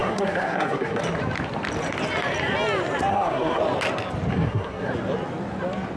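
Several people talking at once close by, over a steady background of outdoor crowd noise, with a few sharp clicks.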